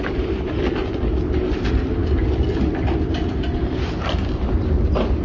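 Steady low rumble of an engine running, with a few faint light clicks scattered over it.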